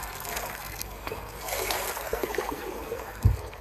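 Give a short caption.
Small waves washing in and out over a pebble-and-boulder lakeshore, the water swelling and fading in uneven surges.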